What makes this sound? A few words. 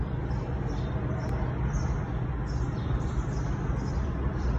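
bird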